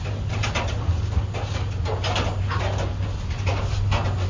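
A brush swishing over a cow's hair coat in short, uneven strokes, about two a second, over a steady low hum.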